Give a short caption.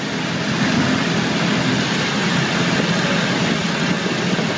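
Audi RS4 engine pulling at around 5,000 rpm in fifth gear, heard from inside the cabin over tyre and wind noise.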